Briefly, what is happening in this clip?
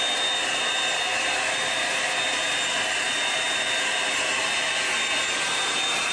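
Revlon One-Step volumizing hot-air brush switching on and running steadily.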